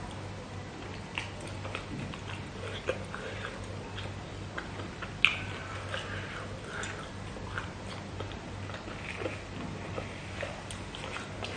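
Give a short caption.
Close-miked chewing and wet mouth clicks and smacks as a person eats pieces of roast pork in chili blood sauce, picked up with the fingers.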